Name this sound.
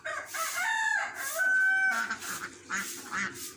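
rooster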